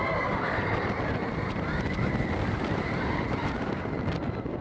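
Steel roller coaster train running at speed: wind rushing over the microphone and a steady rumble of the wheels on the track. A high, held scream from riders sounds over the first second or so.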